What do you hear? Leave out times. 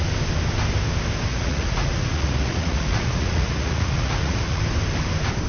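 Waterfall pouring into its pool: a steady, loud rush of falling and churning water, heaviest in the deep low end.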